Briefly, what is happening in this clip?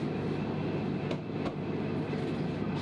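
Steady, loud mechanical hum and rumble, with a few short sharp taps of a chef's knife on a plastic cutting board as fish is sliced.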